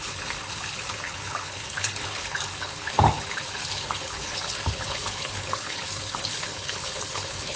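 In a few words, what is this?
frying oil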